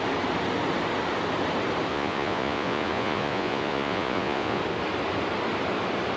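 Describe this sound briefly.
Waterfalls and cascades pouring over limestone: a steady, even rush of falling water that does not change.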